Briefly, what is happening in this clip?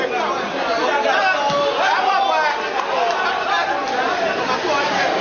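Many voices talking and calling over one another in an unintelligible babble, at a steady level.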